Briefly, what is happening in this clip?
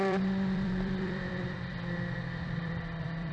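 Motorcycle engine running at a steady road speed, heard from the bike's onboard camera with wind rush.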